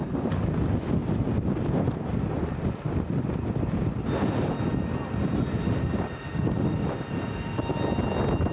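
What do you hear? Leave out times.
Wind buffeting the camcorder microphone on an open carrier flight deck, a continuous low rumble, with people talking in the background.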